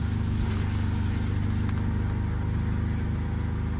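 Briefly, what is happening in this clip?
Engine of a road vehicle being ridden in, running steadily.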